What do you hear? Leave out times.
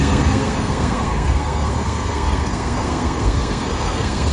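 City street traffic: a steady din of car and bus engines running and idling.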